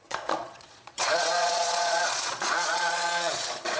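A hand blender's motor on a mini chopper bowl grinds roasted whole spices with salt and sugar into a powder. After a couple of light clicks, it starts about a second in with a rising whine, runs steadily, winds down, and starts again near the end.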